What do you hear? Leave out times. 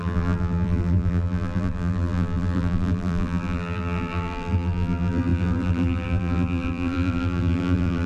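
Yamaha MT-03 motorcycle engine pulling at highway speed under heavy wind rush on the helmet microphone. The engine note holds steady.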